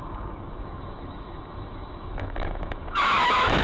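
Steady road and engine noise of a moving car. About three seconds in, a louder, harsher stretch starts, carrying a steady high squeal typical of tyres skidding.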